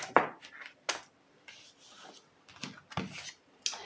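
Oracle cards being shuffled by hand, then a card slid out of the deck: a short burst of card rustling at the start, followed by scattered soft slides and clicks.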